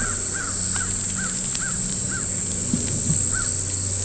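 A bird calling in a quick series of short, arched notes, about two or three a second, that thin out after about two and a half seconds, with one more call near the end, over a low steady rumble.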